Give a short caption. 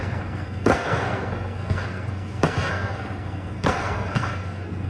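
Consumer aerial fireworks going off.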